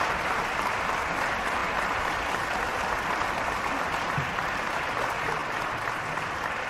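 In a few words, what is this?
noise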